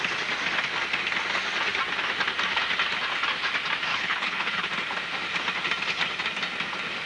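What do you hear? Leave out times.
RENFE 241F 4-8-2 steam locomotive working hard with a passenger train, its rapid exhaust beats mixed with the clatter of the train on the rails.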